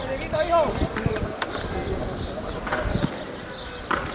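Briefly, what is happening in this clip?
Indistinct distant voices of players and spectators calling out around a football pitch, with a few sharp knocks scattered through.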